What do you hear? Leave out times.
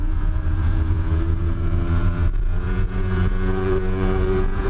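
Suzuki GSX-R750 K2's inline-four engine at high revs under full acceleration, heard from on board.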